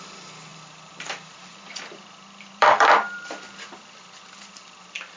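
Tabletop handling noises: a few light clicks and taps, and one loud sharp knock about three seconds in, as a small glass bowl is set down, with a brief faint ring after it.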